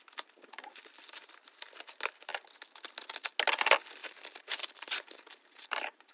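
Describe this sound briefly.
Tightly sealed packaging on a tripod stand being crinkled and pulled off by hand: irregular crackles and rustles.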